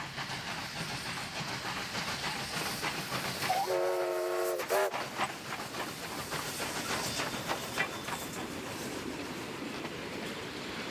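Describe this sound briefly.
Two double-headed Victorian Railways K class 2-8-0 steam locomotives approaching and passing, their running noise growing steadily louder.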